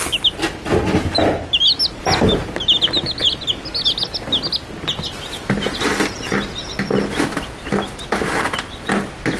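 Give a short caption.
Baby chicks peeping over and over in short, high cheeps. Scattered knocks and two longer bursts of rustling noise come in among them.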